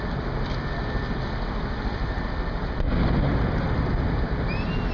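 Steady rumbling wind and water noise on the microphone, with a single sharp crack about halfway through. Near the end a high whistle sounds, rising, dipping once and falling away.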